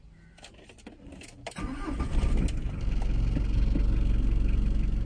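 Car engine starting after a few clicks, then running with a steady low rumble from about one and a half seconds in.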